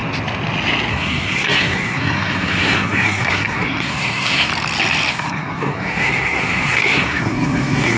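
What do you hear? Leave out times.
BMX bikes rolling over a dirt and gravel trail: a steady low rolling noise, broken by a few sharp knocks.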